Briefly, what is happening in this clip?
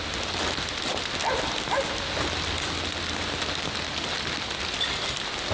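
Steady rain, a dense spread of drops hitting surfaces close to the microphone.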